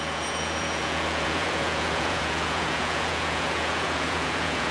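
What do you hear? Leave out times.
Altar bell rung continuously at the elevation during the consecration of the Mass.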